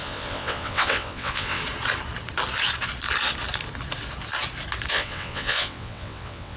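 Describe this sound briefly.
Paper stickers and their backing rustling and tearing as they are handled, in several faint, short crackles.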